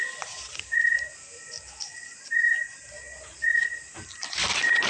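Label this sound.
whistle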